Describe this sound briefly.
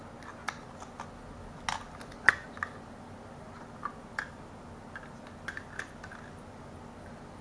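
Hard plastic clicks and taps as a small action camera and its clear waterproof housing are handled and fitted together.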